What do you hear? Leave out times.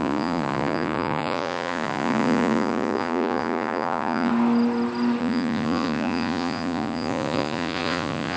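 Cars lapping a race track: engine notes rising under throttle and dropping at gear changes and lifts, with more than one car heard at once.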